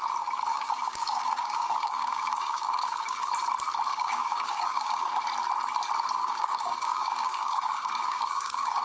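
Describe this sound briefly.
Water streams falling from a Kelvin water dropper's two collectors into metal cans.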